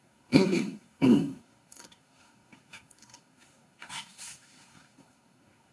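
A person clearing their throat in two quick bursts, a little over half a second in. Around four seconds in there is a soft rustle of a sheet of paper being handled.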